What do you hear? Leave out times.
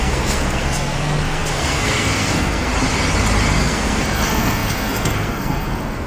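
Street traffic.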